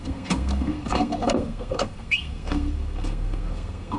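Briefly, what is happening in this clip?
A young European goldfinch moving about its wire cage: scattered light taps and clicks on the perches and bars.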